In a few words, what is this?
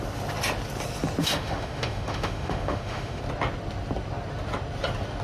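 cardboard box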